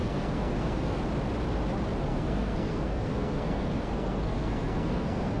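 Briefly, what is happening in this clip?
Fast water rushing and splashing as it pours down past a stone wall, a loud steady noise with no break.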